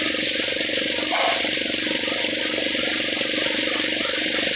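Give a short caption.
Small electric vacuum pump running steadily with a hiss, drawing vacuum on a capillary viscometer in a bitumen viscosity test.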